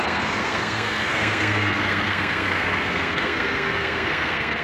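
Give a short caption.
Diesel bus engine running as a school bus drives past close by.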